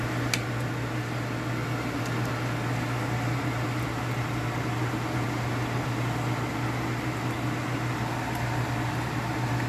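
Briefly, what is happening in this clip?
Steady low hum of a running kitchen appliance, with a pot simmering on the stove and a few sharp clicks.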